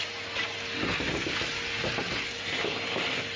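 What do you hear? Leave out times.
Numatic Henry cylinder vacuum cleaner running with a steady motor whine, its wand nozzle sucking up grit and debris from concrete that crackles and rattles continuously up the hose.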